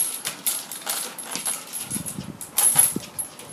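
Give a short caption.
A dog making sounds in irregular bursts as it jumps at and hangs from a hanging rope toy.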